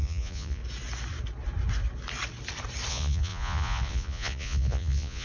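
Paper and card being handled in a handmade junk journal: faint rustles and light taps as pages are turned and pressed flat, with a longer paper swish about three seconds in and low bumps on the table around three and five seconds in.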